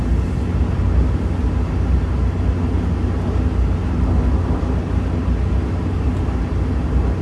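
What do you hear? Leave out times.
Inside a Mazda Miata driving with the top down: a steady low rumble of wind buffeting the microphone and road noise, with the car's four-cylinder engine running underneath.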